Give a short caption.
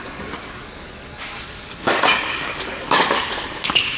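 Tennis rally on an indoor hard court.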